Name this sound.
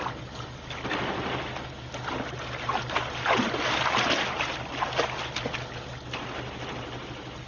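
wading water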